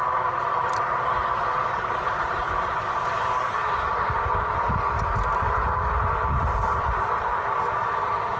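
A steady machine-like hum holding several pitches unchanged, with low wind buffeting on the microphone for a couple of seconds around the middle.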